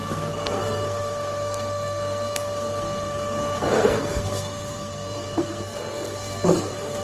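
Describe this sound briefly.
Plastic monitor stand being handled and fitted to the monitor.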